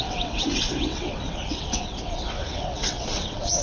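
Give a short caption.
Small birds chirping in short, scattered calls, with light clicks and clinks of metal tongs setting charcoal briquettes onto a cast-iron Dutch oven lid, over a faint low hum.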